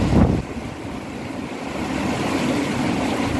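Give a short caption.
Heavy rain falling in strong, gusty wind: a steady rushing noise.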